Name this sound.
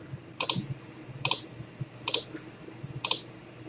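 computer mouse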